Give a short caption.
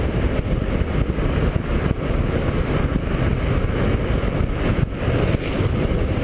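Car engine idling.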